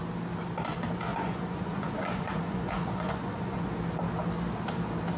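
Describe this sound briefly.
Scattered light clicks, taps and rubbing from a rubber compression strap being stretched over a metal chain guard and hooked down, over a steady low hum.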